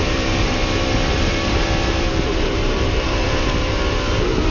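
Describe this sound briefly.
Race-prepared 1967 Chevrolet Camaro's engine pulling hard at racing speed, heard from inside the cockpit.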